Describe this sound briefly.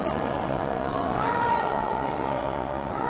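Indistinct voices of curlers talking among themselves on the ice, under the steady hum of the rink.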